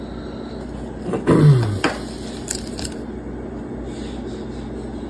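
Light handling of a plastic penny sleeve and trading card, with a few faint clicks about two to three seconds in. Just before them comes one short, low vocal sound that falls in pitch.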